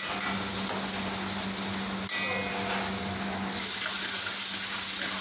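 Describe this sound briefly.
Onions and spices frying in a steel pan on a gas burner, sizzling, while a long metal ladle stirs and knocks against the pan, over a steady low hum.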